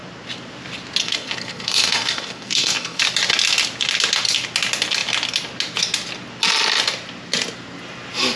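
A plastic-and-card packet of large steel circle hooks being opened and handled: a run of crinkles and small clicks, as the hooks rattle out onto the workbench. A denser burst comes about six and a half seconds in.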